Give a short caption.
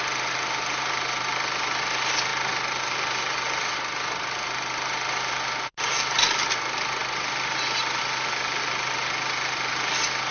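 A steady mechanical hum of a running motor.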